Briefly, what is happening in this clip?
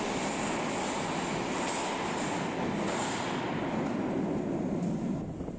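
Moskva 2020 metro train pulling out along the platform. Its electric traction motors give a rising whine and a steady high tone as it gathers speed, with wheels clicking over the rails.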